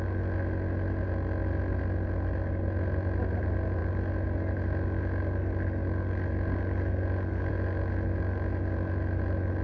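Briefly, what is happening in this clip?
A 40 hp outboard motor running steadily at speed, pushing a small open boat through the water. It makes an even, unchanging engine note with several steady tones above it.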